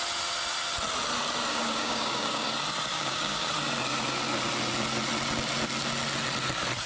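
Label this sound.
chainsaw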